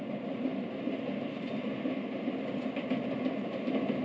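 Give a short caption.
N700-series Shinkansen train running along the elevated track: a steady rolling noise of wheels on rail with faint clicking, growing slightly louder.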